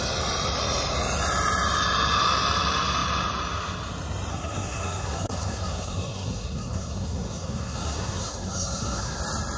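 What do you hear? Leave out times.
Electric radio-controlled truck (HPI WR8 on a 2S LiPo battery) running past at speed.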